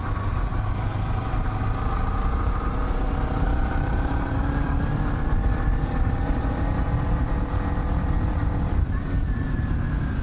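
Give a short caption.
Kawasaki Ninja 250R's parallel-twin engine running under way as the bike gently accelerates.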